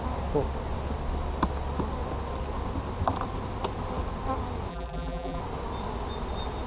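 Honey bees buzzing steadily around an opened hive. A single sharp click sounds about three seconds in while the plastic hive lid is worked loose.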